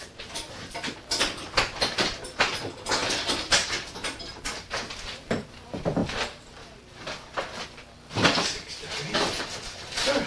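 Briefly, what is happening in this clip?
A run of irregular knocks, clatters and scrapes, coming in quick clusters with short pauses between.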